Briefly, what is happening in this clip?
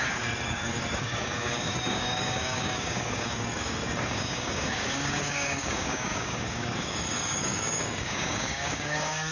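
Homemade circular saw, a high-RPM 775 motor driving a 110 mm blade, cutting through plywood with a loud whine that wavers as it bites.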